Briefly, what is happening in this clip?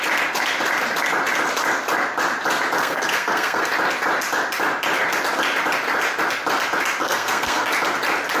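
Audience applauding.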